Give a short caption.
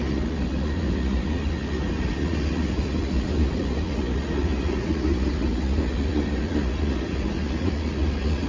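A train's railroad cars rolling along the track.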